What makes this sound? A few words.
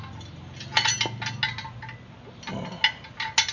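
locking pin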